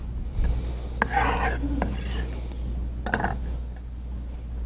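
Hands rubbing together, then food scraps scraped and gathered off a wooden cutting board, with a few light clicks.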